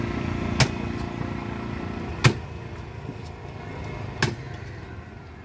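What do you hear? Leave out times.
A heavy knife chopping through a fish on a wooden log block.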